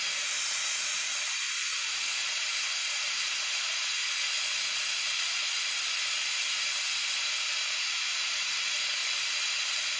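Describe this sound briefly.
End mill on a vertical milling machine finish-cutting a pocket in a metal block.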